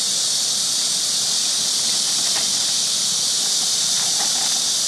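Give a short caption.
Steady, high-pitched chorus of insects in an outdoor field.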